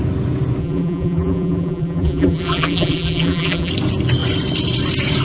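Hot water pouring from a bucket over a frozen LP gas regulator and splashing into the snow beneath it, the pour getting fuller and brighter about two seconds in. This is done to thaw the regulator, whose diaphragm has frozen in place from moisture.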